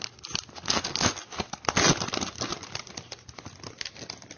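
Foil wrapper of a trading card pack being torn open and crumpled by gloved hands: dense crinkling and crackling that dies away just before the end.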